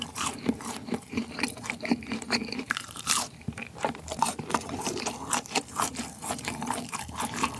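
Close-miked chewing of McDonald's Chicken McNuggets: quick, irregular crunches and crackles of the fried breaded crust between the teeth.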